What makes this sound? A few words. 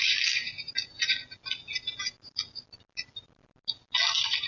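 trading cards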